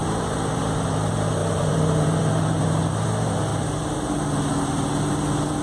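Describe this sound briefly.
A JCB 803Plus mini excavator's diesel engine runs steadily while its bucket scrapes and knocks through broken concrete rubble.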